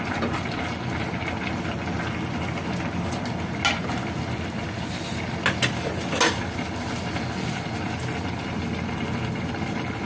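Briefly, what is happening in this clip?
A pot of cassava-leaf and coconut-milk stew boiling, with a steady bubbling. A few sharp knocks break through it.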